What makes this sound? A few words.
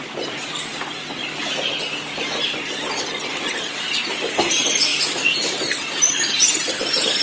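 shoe squeak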